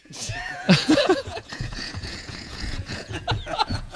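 Breathy fits of laughter, starting about half a second in after a brief silence and going on in short gasping bursts with a few wavering high-pitched squeals.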